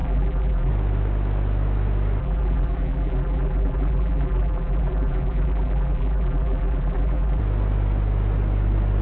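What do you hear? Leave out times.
FPV quadcopter's onboard audio.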